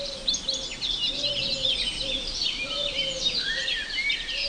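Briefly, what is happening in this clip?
Several songbirds singing at once: a dense chorus of high chirps and trills, with a lower bird repeating a short note in two runs of about ten notes each, over a faint low rumble.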